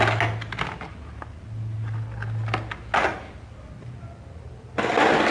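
A plastic blister-pack toy-car card set down on other carded cars with a sharp click, then a few light plastic clicks. Near the end comes a crinkly rustle of the packaging being handled.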